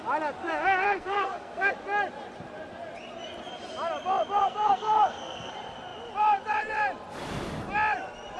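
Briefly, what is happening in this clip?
Scattered short shouts and calls from players on a football pitch, heard across a largely empty stadium.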